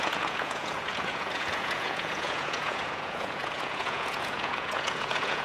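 Ice-rink practice ambience: a steady wash of skate blades scraping the ice, with scattered clicks of sticks and pucks, and a dull thump about five and a half seconds in.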